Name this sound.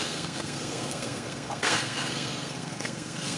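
animal call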